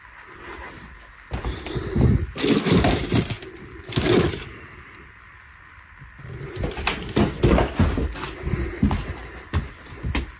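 Scattered knocks and rustles of someone moving about and handling things in a room, in two clusters: one from about a second and a half to four and a half seconds in, another from about seven to nine and a half seconds in, with a quiet gap between.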